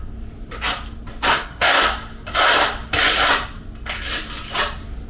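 A run of about seven short scraping strokes over some four seconds, the two loudest near the middle, from hand tile-setting work such as a trowel working thinset.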